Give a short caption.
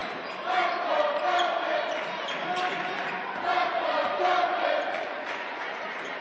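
A basketball dribbling on a hardwood court during live play, with voices in the arena around it.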